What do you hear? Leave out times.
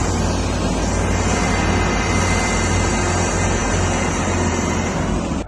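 Diesel engines of a Massey Ferguson 375 and a 240 tractor running hard together under heavy load, hauling a sugarcane-loaded trolley through sand. The engine noise is loud and steady.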